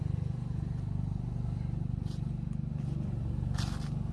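An engine running steadily with a low, fluttering drone. A short rustle comes about two seconds in, and a louder scraping rustle comes near the end.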